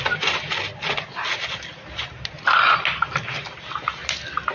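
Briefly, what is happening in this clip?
Light metallic clicks and taps of brass refrigeration fittings, a pin (Schrader) valve and a charging-hose coupling, being handled and screwed together.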